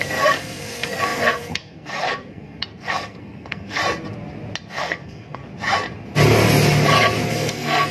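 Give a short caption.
Flat hand file rasping back and forth across a rivet head clamped in a steel bench vise.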